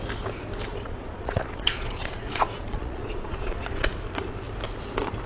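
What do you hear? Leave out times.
Close-miked mouth sounds of chewing rice and curry, with many short wet clicks and smacks, while fingers mix rice on a steel plate.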